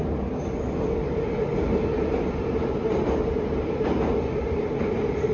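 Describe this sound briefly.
An 81-717/714 metro train running through a tunnel, heard from inside the car: a steady loud rumble of wheels on rails.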